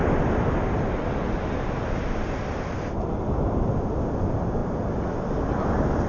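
Ocean surf breaking and washing on a beach, with wind buffeting the microphone: a steady rush of noise. The higher hiss thins out about three seconds in.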